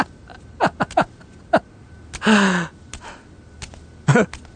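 A person sighs audibly, a breathy exhale with a falling voice about halfway through, between short vocal sounds. A faint steady high tone hums in the background.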